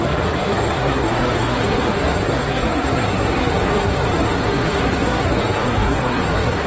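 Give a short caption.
Wind rushing over the onboard camera of a Bixler 3 RC airplane in flight, with its electric pusher motor and propeller humming underneath and a thin steady high whine.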